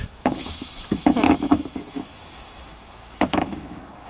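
Hard parts knocking and clattering as they are handled and test-fitted: a single knock about half a second in, a quick cluster of knocks a second later, and a sharp double knock past the three-second mark.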